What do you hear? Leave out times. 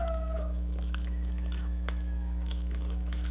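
A steady low hum underlies everything, with soft clicks and smacks of eating by hand: fingers picking at fried fish and rice, and chewing.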